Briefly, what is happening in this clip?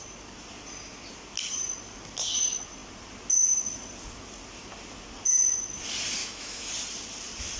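Felt-tip marker squeaking on paper as it is stroked: a string of short, faint, high-pitched squeaks.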